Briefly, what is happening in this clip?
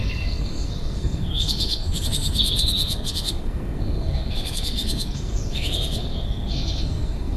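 Several songbirds singing at once, with overlapping trills, rattling phrases and short whistled notes, over a faint steady hiss.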